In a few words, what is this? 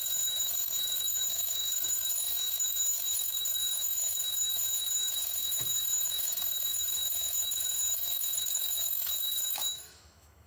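alarm clock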